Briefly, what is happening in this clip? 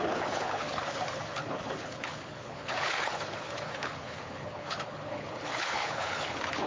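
Komatsu hydraulic excavator's diesel engine running steadily while its bucket tears into a brick-and-wood house wall.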